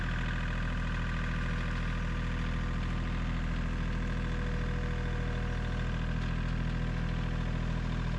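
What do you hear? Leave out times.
A John Deere compact tractor's engine idling.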